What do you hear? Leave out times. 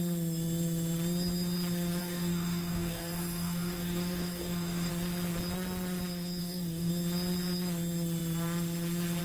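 Tricopter's electric motors and propellers humming steadily, heard close up from the onboard camera.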